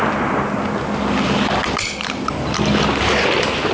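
The echo of a shotgun blast dies away through the woods at the start. About halfway through come a handful of sharp clicks and knocks as the shotgun is lowered and handled.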